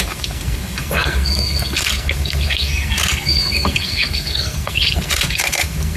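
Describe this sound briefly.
Camera shutters firing in short bursts of clicks, a handful of times, over a steady low hum and faint bird calls.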